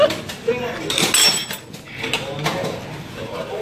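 Stainless steel utensils clinking against a metal bowl at a table, with one bright ringing clink about one and a half seconds in and several lighter clicks.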